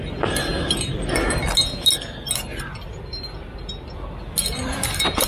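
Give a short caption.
Carabiners and cams on a climbing harness rack clinking and jangling irregularly as the climber moves up a crack.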